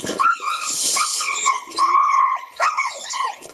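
Dogs whining and yipping in over-excited greeting of someone coming home, a string of short rising and falling whines with one long high whine in the middle.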